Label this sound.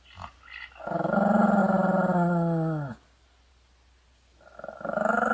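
dog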